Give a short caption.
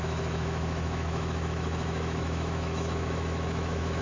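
Cummins L10 diesel engine of a Leyland Olympian double-deck bus pulling along through its Voith DIWA automatic gearbox, heard from inside the lower saloon.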